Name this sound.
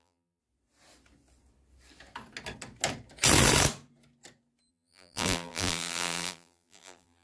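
power tool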